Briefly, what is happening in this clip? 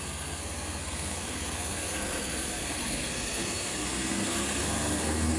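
Greater Anglia electric multiple unit pulling away from the platform: a low electrical hum.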